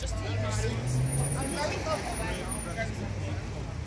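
Street traffic: a vehicle's engine rising in pitch as it accelerates, under the talk of people nearby.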